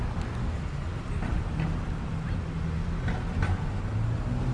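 A motor vehicle engine running as a steady low hum in street ambience, with a few faint clicks.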